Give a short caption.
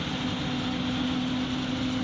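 Diesel engines of forage-harvesting machinery, a self-propelled forage harvester and tractors, running steadily during the maize harvest.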